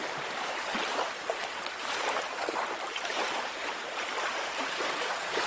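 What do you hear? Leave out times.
Small lake waves lapping and washing on a sandy shore, a steady rushing wash that swells and eases.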